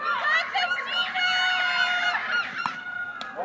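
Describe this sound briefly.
High-pitched young voices shouting and chanting a drawn-out cheer.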